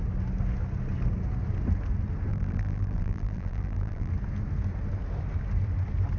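Steady low rumble of a car driving on a wet road in rain, heard from inside the cabin: engine hum and tyre noise, with rain hitting the car.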